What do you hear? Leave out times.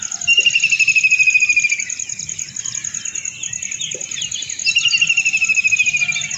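Outdoor animal sounds: insects keep up a steady high trill.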